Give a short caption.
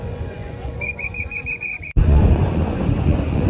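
Outdoor site ambience: a steady low background noise.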